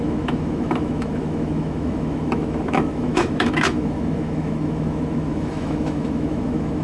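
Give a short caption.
General Electric portable record player running.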